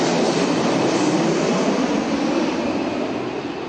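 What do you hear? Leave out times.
An aircraft passing overhead.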